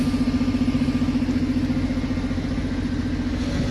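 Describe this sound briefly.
Proterra Catalyst BE40 battery-electric bus standing at a stop with a steady electric hum among street traffic noise.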